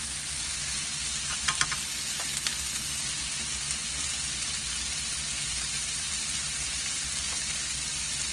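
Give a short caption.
Offal and vegetables sizzling steadily as they are stir-fried in a nonstick frying pan, with a few sharp clicks of chopsticks against the pan.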